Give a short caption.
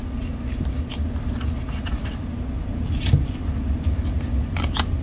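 Panini Absolute football trading cards handled in gloved hands, each card slid off the front of the stack and moved behind it, giving scattered short clicks and papery swishes.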